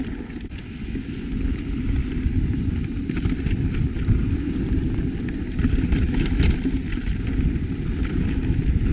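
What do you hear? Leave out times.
Mountain bike riding along a dirt singletrack trail, heard from a camera mounted on the bike: a steady rumble of tyres on dirt and the bike rattling over the ground.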